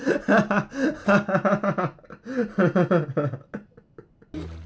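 A man laughing hard in rapid, repeated bursts of loud laughter, which die away shortly before the end.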